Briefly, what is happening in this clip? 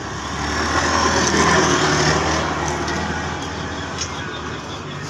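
A motor vehicle passing by.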